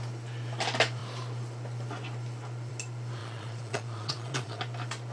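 Light, irregular metallic clicks and taps of small steel lathe tooling being handled and set at the tool post of a Proxxon FD 150/E mini lathe, two close together about a second in and a quick cluster near the end, over a steady low hum.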